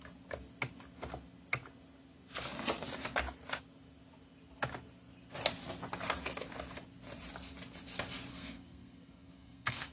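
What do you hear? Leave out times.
Scattered clicks and taps on a mechanical keyboard, with a few stretches of paper rustling from a card being handled, over a faint steady low hum.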